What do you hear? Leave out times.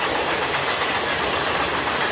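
Indian Railways passenger trains running past, one crossing the steel truss bridge overhead and one on the track below, a steady rumble with wheels clattering over rail joints.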